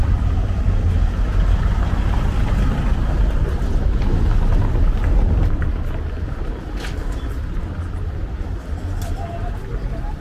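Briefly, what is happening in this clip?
Street ambience.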